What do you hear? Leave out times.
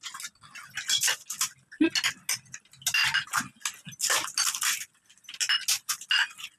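Several people eating pani puri fast: crisp puri shells crackling as they are cracked open and crunched, with spoons clicking against steel plates and bowls, in quick irregular clicks and crackles.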